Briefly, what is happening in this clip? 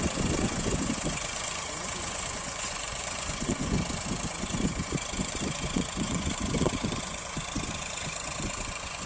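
Eicher 485 tractor's diesel engine running steadily.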